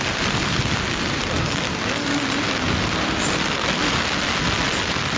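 Steady typhoon rain falling, an even hiss that holds without a break.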